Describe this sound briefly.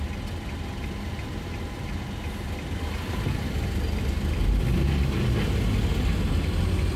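A car's engine and road noise, heard from inside the cabin while driving.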